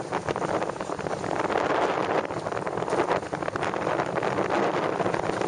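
Wind buffeting the microphone in gusts, getting a little louder about a second in, over the rush of a boat moving through water.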